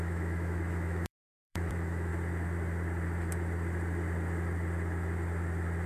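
Cabin drone of a Bombardier Q400 turboprop in flight, heard from a seat beside the engine: a steady low propeller hum over engine and airflow noise. The sound cuts out to silence for about half a second, about a second in, and again at the end.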